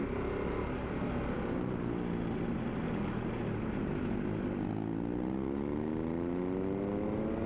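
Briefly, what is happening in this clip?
Triumph Daytona sport bike's engine under way, its pitch climbing as it revs up and dropping back between rises, over a steady rush of wind.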